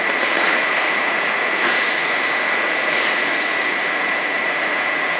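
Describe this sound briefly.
Vacuum forming machine running with a steady mechanical hum and a thin high whine.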